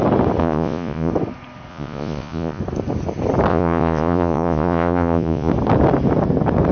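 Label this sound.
wind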